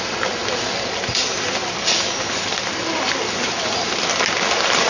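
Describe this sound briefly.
Rustling and snapping of dry twigs and leaf litter in forest undergrowth, as irregular sharp cracks and crackles over a steady hiss.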